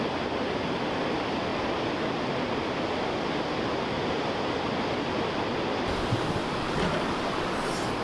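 Ocean surf washing steadily over a rocky shore. About six seconds in, the sound changes: a low wind rumble on the microphone joins, with a couple of light knocks.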